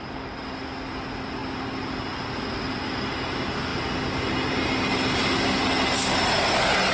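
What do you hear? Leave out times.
Seven diesel-electric locomotives running light with no cars, among them freshly rebuilt SD70ACU and AC44C6M units, approach, pass close by and move away, their engines running steadily over the sound of wheels on rail.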